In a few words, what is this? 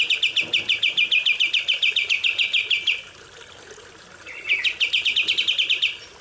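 songbird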